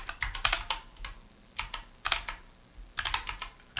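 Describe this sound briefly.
Computer keyboard being typed on in short bursts of rapid keystrokes with pauses between them.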